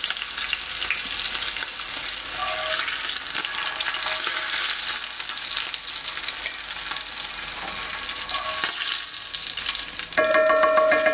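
Panko-crumbed abalone sizzling in hot oil in a frying pan, with clicks of metal tongs against the pan as the pieces are lifted out. A short pitched tone sounds near the end.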